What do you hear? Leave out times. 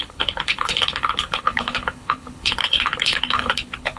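Fast, continuous typing on a CandyBar Premium R2 mechanical keyboard with Banana Splits linear switches, lubed with Krytox 205g0 and filmed, Infinikey keycaps and shelf-liner dampening, set on a deskmat.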